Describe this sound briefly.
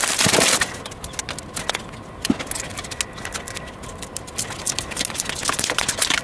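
Plastic packaging of a tire plug repair kit crinkling and tearing as it is handled and opened, in irregular spells, with a few sharp knocks of tools set down on a workbench.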